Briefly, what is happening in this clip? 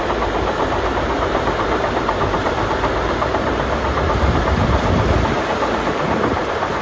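Caterpillar crawler bulldozer's diesel engine running under load, its steel tracks clattering as it pushes snow, growing louder as the machine comes closer.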